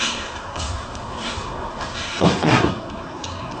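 A few soft footsteps, then two loud, sharp clunks about a quarter-second apart as a metal brake caliper bracket is set down on a plastic folding table.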